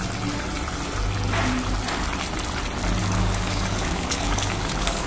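Rice cooking in a tomato-and-sardine broth at a rolling boil in an aluminium pot: steady bubbling and popping, over a low hum.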